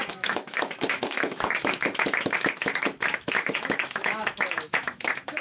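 Audience applauding: many hands clapping at once in quick, overlapping claps, thinning out near the end.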